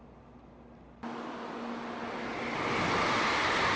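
Tokaido Shinkansen N700-series train passing through a station at high speed: a loud, even rushing of air and wheels that builds over the next two seconds. It starts abruptly about a second in; before that, a low steady rumble inside a moving train's cabin.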